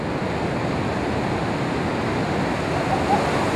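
Ocean surf breaking and rolling in, a steady rush of whitewater.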